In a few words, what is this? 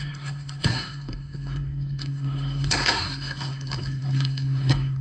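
pliers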